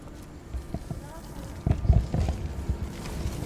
Saint-Nazaire, France - Son barreaux des grilles du Petit Maroc
Son des barreaux des grilles du petit Maroc frappé par une tige métallique tenue par une personne qui court, à proximité du sous-marin, suivi du son des rubans de chantier claquant au vent.